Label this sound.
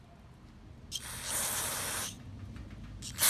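aerosol spray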